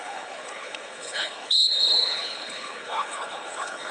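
Referee's whistle blown once, a little under two seconds in, sharp and high, signalling the start of wrestling from the referee's position. Spectators and coaches shout around it.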